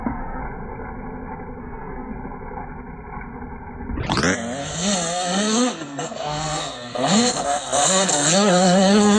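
Motocross dirt bike engine. After a dull, muffled rumble, the sound cuts about four seconds in to the bike revving up and down again and again as it is ridden around the track, then settles to a lower, steady running tone near the end.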